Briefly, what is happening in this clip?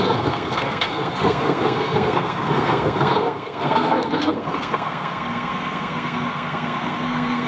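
Diesel engines of a JCB 3DX backhoe loader and a tipper truck running steadily, with rocks scraping and knocking as the backhoe's bucket pulls them from the tipper's raised bed.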